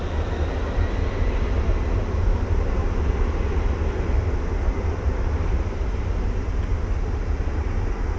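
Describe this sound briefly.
Boeing 747-400F freighter's four jet engines at high thrust during the takeoff roll.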